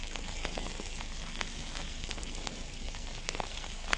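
Steady rain hiss with many scattered sharp ticks of drops striking close by.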